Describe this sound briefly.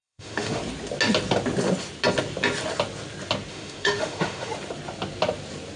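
Wooden spatula stirring buttered garlic prawns in a stainless steel wok: a steady frying sizzle with frequent knocks and scrapes of the spatula against the pan.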